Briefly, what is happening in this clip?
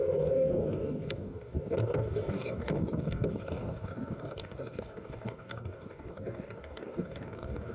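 Mountain bike rolling over a rough grassy track: tyre rumble and wind on the microphone, with knocks and rattles from the bike.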